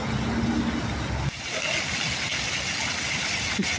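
Low rumble of a running engine that cuts off suddenly about one and a half seconds in, followed by steady background hiss and a couple of short, loud vocal sounds near the end.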